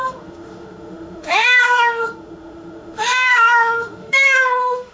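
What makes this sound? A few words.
cat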